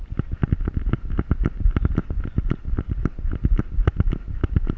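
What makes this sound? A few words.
dog running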